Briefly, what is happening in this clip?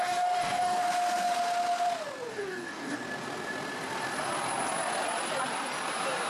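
Electric passenger train with double-deck coaches pulling in.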